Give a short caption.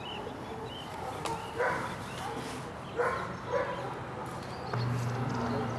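A dog barking in short single barks, on and off.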